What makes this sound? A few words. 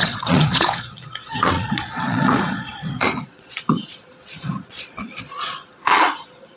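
stirring liquid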